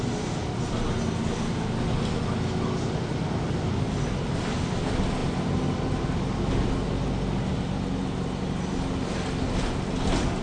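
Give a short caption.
MAN Lion's City G articulated bus's diesel engine idling steadily, heard from inside the passenger cabin while the bus stands still.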